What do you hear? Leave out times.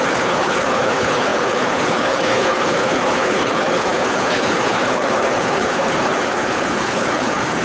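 Steady rushing background noise with a faint steady hum underneath.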